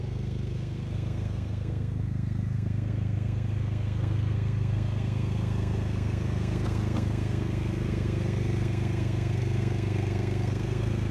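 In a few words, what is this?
lawn tractor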